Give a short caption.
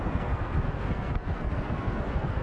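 Steady wind buffeting the microphone of a fishing boat running at speed, over a 60 hp outboard motor at cruising throttle and the splash of its wake.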